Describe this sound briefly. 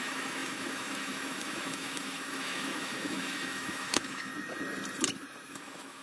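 TIG welding arc hissing steadily as the seam of a steel canister is welded.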